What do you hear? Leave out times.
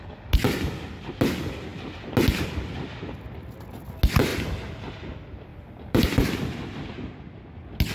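Aerial firework shells fired from ground mortar tubes and bursting overhead.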